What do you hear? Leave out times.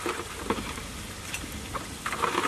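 Chicken pieces frying in oil in an aluminium pot, a steady sizzle broken by scattered sharp pops and crackles.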